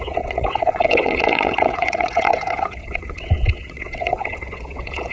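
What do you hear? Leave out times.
Water poured in a thin stream onto coffee grounds in the paper filter of a drip coffee maker's basket, splashing and trickling unevenly with a couple of short breaks.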